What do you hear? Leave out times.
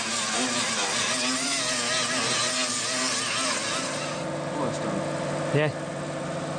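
Pneumatic die grinder with a sanding disc grinding the edge of a flared steel wheel arch.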